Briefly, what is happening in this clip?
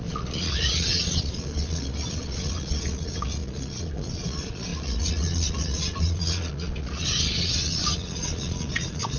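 A utensil stirring and scraping a thin lemon curd mixture of coconut milk and arrowroot starch around a saucepan over medium heat as it starts to thicken.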